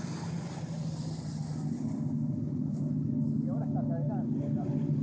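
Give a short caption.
Surf washing on the beach with wind buffeting the microphone, in slow swells.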